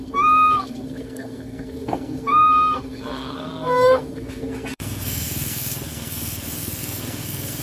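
Farmyard fowl honking: two short, flat calls about two seconds apart, then a lower call with a rising pitch, over a steady low hum. About four and a half seconds in, the sound cuts abruptly to a steady hiss.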